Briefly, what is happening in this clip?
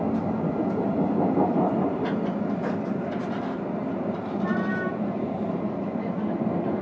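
CAF Urbos 3 tram running along the line, heard from inside the car: a steady rumble of wheels and traction gear with scattered clicks from the track.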